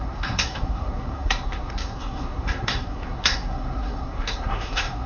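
Click-type torque wrench clicking on the cylinder-head bolts of a Jeep 3.7L V6, with a sharp click about once a second, some in quick pairs. Each bolt reaches the 20 ft-lb setting without turning further, a sign the head bolts are holding their torque as the gasket seats.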